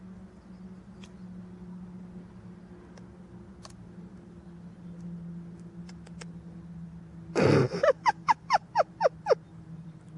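A loud, noisy burst followed at once by a quick run of about seven short calls, each falling in pitch, likely an animal calling, heard over a steady low hum.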